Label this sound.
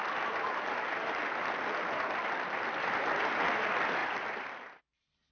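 applause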